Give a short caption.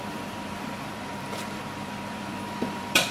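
Metal frying pan clattering with a ringing knock as it is set down on the gas hob grate.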